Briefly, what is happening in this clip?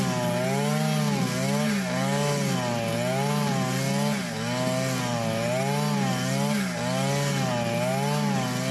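Petrol string trimmer (whipper snipper) running at high throttle, cutting thick long grass.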